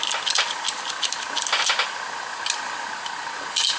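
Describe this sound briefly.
Irregular small clicks and taps of fingers handling a die-cast metal toy car, over a faint steady hum.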